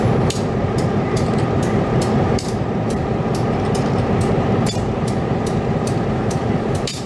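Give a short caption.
Diesel switcher locomotive idling at close range.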